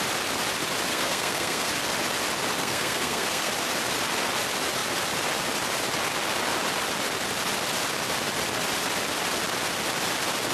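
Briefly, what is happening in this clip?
Steady, even hiss like static, with no separate sounds standing out.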